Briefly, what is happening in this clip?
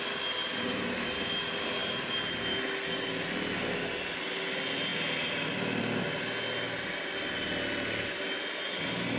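Electric mixer running steadily, its motor giving a continuous whine, as it beats carrot cake batter.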